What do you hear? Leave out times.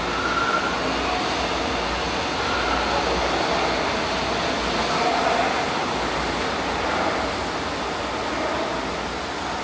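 São Paulo Metro Line 2 train running through the station.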